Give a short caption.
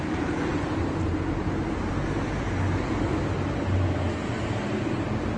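City street traffic noise: the steady hum of motor vehicles running and passing, with a low rumble.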